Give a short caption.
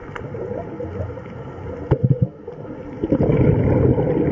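Underwater sound of a scuba diver breathing through a regulator.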